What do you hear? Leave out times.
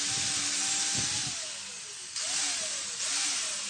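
Electric angle grinder with a flap disc running and grinding steel, a steady whine over rough scraping.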